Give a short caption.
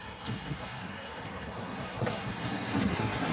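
A tram approaching and passing close by.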